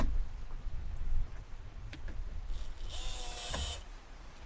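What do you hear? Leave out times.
Cordless drill/driver driving wood screws into cedar fence boards.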